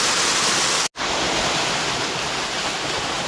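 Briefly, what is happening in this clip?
Steady rushing of creek water pouring over a small waterfall into a pool.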